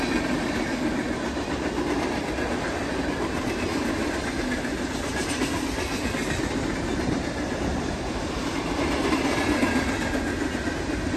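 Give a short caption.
A string of empty CSX coke hopper cars rolling steadily past, steel wheels clattering over the rails. A faint wavering high squeal comes and goes.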